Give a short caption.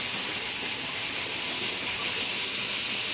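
Automatic wine bottle cap assembly and lining machine running, a steady hiss with its energy high in pitch and no breaks.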